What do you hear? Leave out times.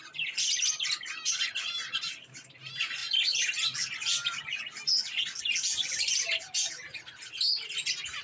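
A flock of zebra finches and budgerigars calling over one another: a dense, continuous chatter of short high chirps.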